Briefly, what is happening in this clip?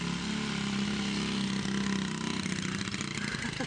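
Yamaha TT-R90 dirt bike's small four-stroke single-cylinder engine running at low speed as it is ridden, its pitch shifting a little up and down.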